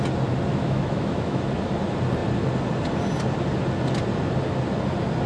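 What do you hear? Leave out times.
Steady flight-deck noise of an Airbus A321 airliner descending for landing: an even rush of air and engine hum, with a few faint clicks.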